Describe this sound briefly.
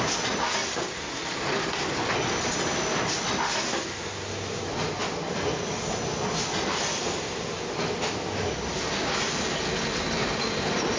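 Automatic coffee-bag packaging machine and conveyor running.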